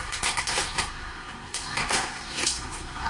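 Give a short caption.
Cardboard mailing box being unstrapped and opened by hand: the plastic packing strap slides off and the cardboard flaps rub and scrape, giving an irregular run of sharp clicks and rustles.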